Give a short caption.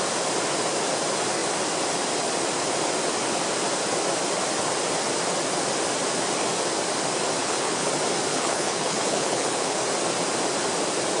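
Steady rushing of a waterfall about twenty-eight feet tall, white water falling over rock onto boulders and into a pool.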